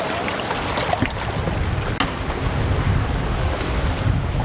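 Storm wind gusting on the microphone, a heavy rumble that rises and falls, with surf beneath it.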